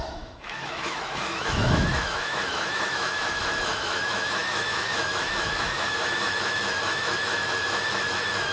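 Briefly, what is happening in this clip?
DeWalt 18V cordless combi drill with an HSS bit boring a 9mm hole through steel under heavy downward pressure.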